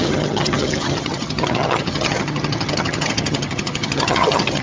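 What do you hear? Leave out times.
A small engine running steadily with a fast, even putter, with a few brief louder sounds over it.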